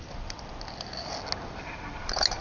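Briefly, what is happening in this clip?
Climbing hardware clinking: cams and carabiners on a harness gear rack knock together in small sharp clicks.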